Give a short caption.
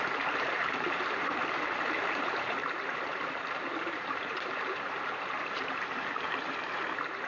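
A river or stream flowing with a steady rushing and trickling of water.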